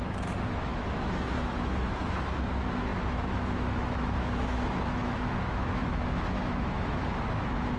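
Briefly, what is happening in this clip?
Road traffic on a city street: a steady low rumble of engines with a faint constant hum.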